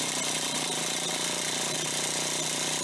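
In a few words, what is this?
electric starter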